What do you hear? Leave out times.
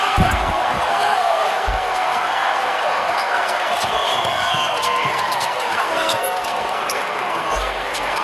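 Live basketball game sound in an arena: steady crowd noise with indistinct voices, short squeaks and a basketball bouncing on the hardwood court a few times.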